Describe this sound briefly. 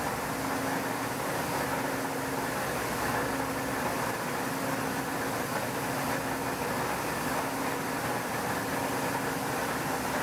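Toyoda FH60 horizontal machining center changing a tool with its automatic tool changer.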